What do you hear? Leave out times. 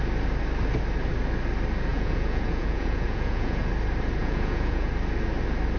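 Car on the move: steady engine and road noise.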